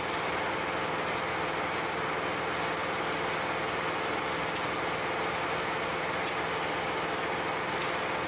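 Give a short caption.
Richpeace 20-head flat embroidery machine stitching at 1200 RPM: its many heads run together as one dense, even mechanical noise with steady hum tones underneath.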